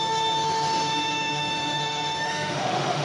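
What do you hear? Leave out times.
CNC wood turning center running: a steady motor hum under a loud rushing noise.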